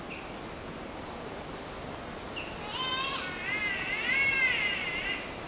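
Green catbird giving its wailing, cat-like call about halfway through: a wavering note that rises and falls in pitch for about two and a half seconds. A steady high insect hum runs behind it.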